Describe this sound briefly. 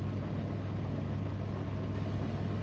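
Indesit IDC8T3 condenser tumble dryer running mid-cycle, a steady motor hum with the drum and fan going.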